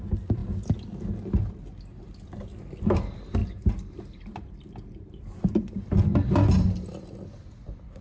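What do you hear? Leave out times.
Plastic parts of a robot mop being handled: irregular clicks and knocks, with some liquid sounds.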